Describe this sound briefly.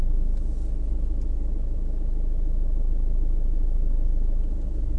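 Steady low rumble of a car's engine and tyres heard from inside the cabin as it drives slowly along a road.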